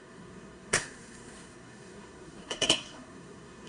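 A single sharp click about a second in, then near the end a short scratch and flare of a wooden match being struck on its box.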